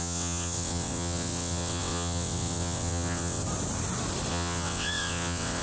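Steady high-pitched insect chorus, with one short arched bird call about five seconds in.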